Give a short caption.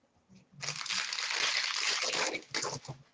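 Foil wrapper of a trading card pack crinkling as it is handled and torn open.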